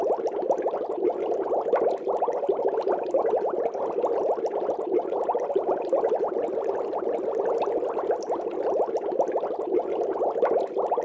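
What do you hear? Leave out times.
Continuous aquarium bubbling: a steady, dense fizz of small air bubbles.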